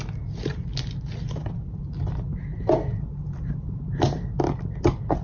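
Homemade slime squeezed and worked in the hands, giving scattered clicks and pops, the sharpest about two and a half seconds in and a few more in quick succession near the end.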